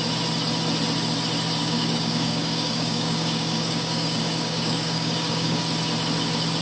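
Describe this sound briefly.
Metal lathe running steadily through a turning cut on a spinning workpiece under flood coolant: a constant machine hum with the hiss of cutting and coolant over it.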